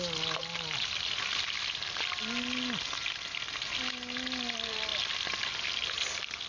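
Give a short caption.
Two whole fish frying in hot oil in a steel wok, a steady sizzle.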